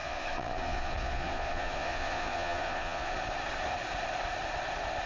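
Waterfall pouring into a rock pool, a steady rush heard from right at the water's surface. About half a second in, a splash as a person jumping from the top of the falls hits the water.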